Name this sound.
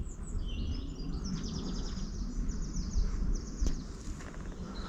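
birds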